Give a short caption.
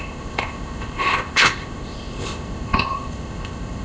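Wooden spoon and tableware knocking and clicking against the soup container and rice bowl while eating.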